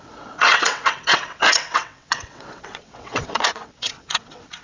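Irregular clicks, knocks and light rattles of a 3D-printed robot arm being handled and fitted against a metal mounting plate, with loose small metal parts on the plate clinking.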